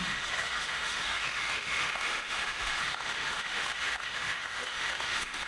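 Crowd applauding, a dense steady clapping that fills the pause in the speech.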